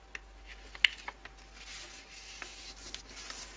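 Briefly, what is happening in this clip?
A sheet of paper being folded and creased by hand on a wooden tabletop.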